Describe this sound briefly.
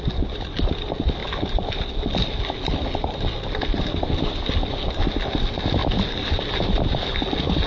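Mountain bike rolling slowly over a rough dirt street, with irregular clicks and knocks as the tyres and bike jolt over the ruts, under a low rumble.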